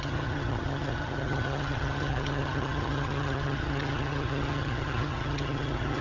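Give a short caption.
Steady road traffic noise: motor vehicles running.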